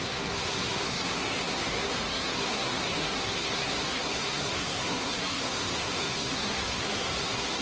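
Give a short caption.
Large tiered waterfall in heavy flow, white water pouring over rock ledges: a steady, even rush of falling water.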